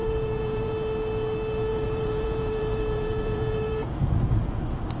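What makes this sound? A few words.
car horn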